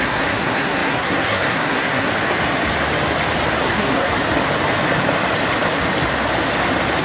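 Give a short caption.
Small waterfall pouring over boulders into a pool, a loud, steady rush of water.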